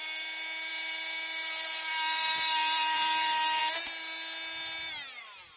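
Rockwell Sonicrafter X2 oscillating multi-tool running with a steady high whine, its blade plunge-cutting into a wooden board from about two seconds in to four, which makes the sound louder and harsher. Near the end the motor is switched off and winds down, falling in pitch until it stops.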